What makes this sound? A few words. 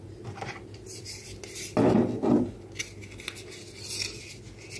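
packaging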